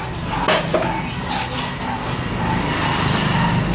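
A small wooden chair set down on a concrete floor: two sharp knocks close together about a second in, over a steady low background hum.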